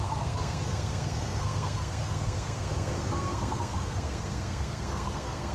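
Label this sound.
bird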